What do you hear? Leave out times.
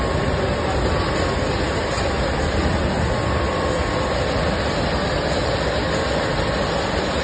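Arioli UNIWASH continuous open-width washing machine running, with fabric passing over its rollers: a steady, even mechanical noise with a deep rumble.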